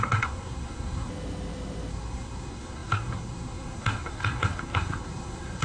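Keys of a mechanical keyboard with Kailh Box Red linear switches being pressed: a quick run of clicks at the start, a pause, then about seven single presses spaced through the last three seconds.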